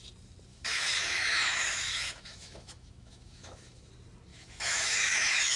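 Two long slicing cuts with the S90V hollow-ground blade of a QSP Penguin pocket knife, each a rasping hiss lasting just over a second. The first comes about half a second in and the second near the end.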